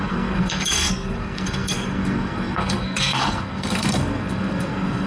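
Metal kitchen utensils clinking and clattering in several short bursts as a wire whisk is picked out, over a steady low hum.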